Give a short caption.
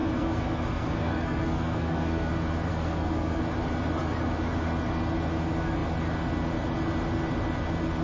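Steady cabin noise inside a Boeing 737-800 in the climb: its CFM56 jet engines drone with a few steady low hums under the constant rush of airflow.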